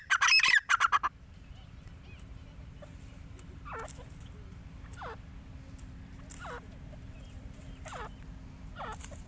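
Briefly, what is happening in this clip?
Grey francolin calling.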